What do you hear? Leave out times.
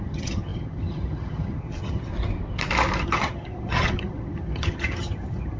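Crackly plastic rustling and light clicks as toy dolls are handled and set down, in two short bursts.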